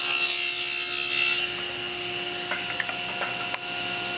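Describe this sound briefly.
Table saw running steadily, blade cutting a shallow slot along the edge of half-inch plywood drawer sides in three passes.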